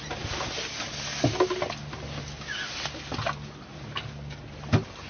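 Rustling and knocking of a bagged light sail being hauled out of an inflatable dinghy onto a yacht's teak stern platform, with the loudest thump about five seconds in. A low steady hum runs underneath.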